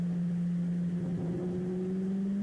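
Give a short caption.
Vehicle engine running hard on a race track, its pitch climbing and falling with throttle and speed.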